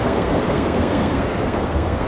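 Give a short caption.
Wind buffeting the microphone in uneven low gusts over a steady rush of waves.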